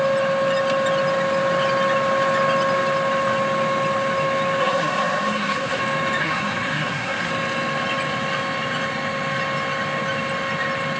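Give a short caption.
John Deere 9370R four-wheel-drive tractor pulling a 24-row John Deere 1775NT corn planter at work, running steadily with a constant high whine over the engine drone, slowly fading as it moves away.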